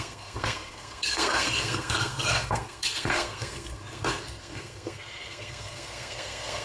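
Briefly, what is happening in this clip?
Beef and masala curry sizzling in a metal pot, just after tomato puree has gone in with the fried meat and spices.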